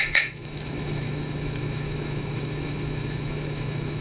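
Three quick sharp clicks right at the start, from a plastic makeup compact and brush being handled, then a faint steady low hum.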